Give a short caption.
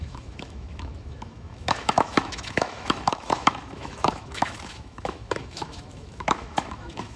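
Paddleball rally.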